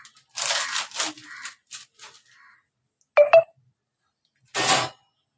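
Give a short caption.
Hand squeezing and gathering freshly churned butter in buttermilk in a steel bowl: irregular wet squelches and splashes with short pauses between.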